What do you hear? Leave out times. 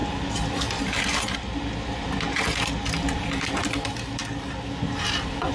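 Irregular light clicks, taps and rustles of wire and small parts being handled on a tabletop.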